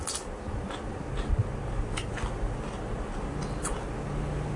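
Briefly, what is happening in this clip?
Close-up eating sounds.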